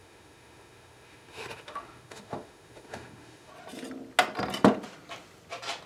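Small hard parts being handled on a workbench: scattered light clicks and clinks beginning about one and a half seconds in, with two sharper knocks close together about four and a half seconds in.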